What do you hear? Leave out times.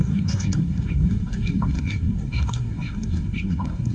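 Short, scattered chirps and clicks of birds calling, over a steady low rumble.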